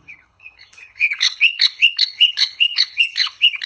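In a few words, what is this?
cockatiel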